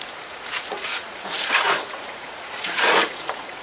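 A spatula tossing and mixing stir-fried noodles in a pan, making about four soft swishing scrapes a second or so apart.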